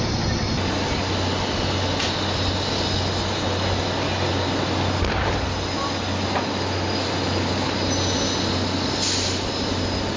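Fire engine's diesel engine running steadily with a low hum as it drives the pump feeding a water stream, over the rushing noise of a large fire. There are a few sharp pops, the loudest about halfway through, and a brief hiss near the end.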